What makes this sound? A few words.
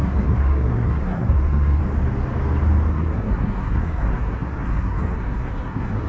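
ambient noise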